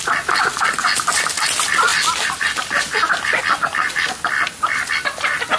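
Chickens clucking and ducks quacking, a steady run of short calls.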